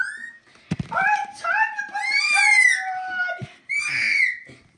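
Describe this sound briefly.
A high-pitched voice screaming and squealing in bursts without clear words.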